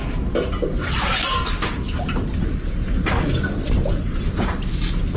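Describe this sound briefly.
Metal milking pot clanking and rattling as it is carried, its handle knocking against the pot.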